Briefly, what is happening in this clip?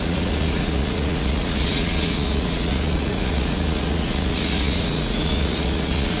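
Steady hum of a sheep-shearing machine running as a sheep is sheared.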